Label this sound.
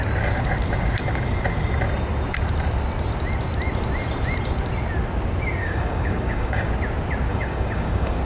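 insects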